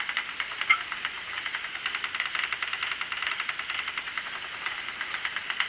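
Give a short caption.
Schacht Sidekick spinning wheel running steadily as it plies yarn.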